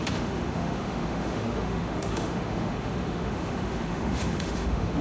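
A steady low background hum with a few short clicks: one just after the start, one in the middle and a couple near the end.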